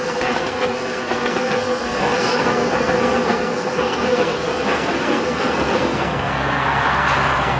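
ČKD T669 diesel-electric locomotive hauling passenger coaches, its diesel engine running with a steady hum while the coach wheels roll along the track. About six seconds in, the sound changes to a deeper steady engine drone as a T669 approaches head-on.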